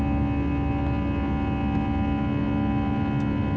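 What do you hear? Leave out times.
Airbus A321 jet engines droning steadily in the passenger cabin during the climb after takeoff.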